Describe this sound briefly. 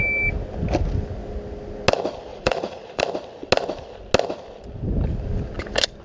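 A shot timer gives one short beep.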